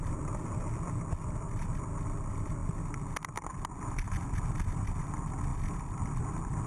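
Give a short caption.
Wind rushing over an action camera's microphone and mountain-bike tyres rumbling on a wet road as the bike rides along, with a few knocks from bumps.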